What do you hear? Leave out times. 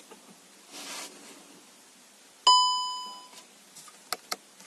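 Volkswagen Tiguan instrument-cluster warning chime.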